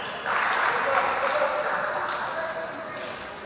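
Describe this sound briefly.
Sounds of a basketball game in a large echoing gym.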